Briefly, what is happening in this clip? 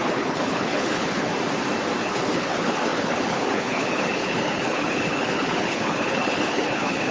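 Steady machinery and ventilation noise of a factory hall, an even rushing sound with a low hum underneath.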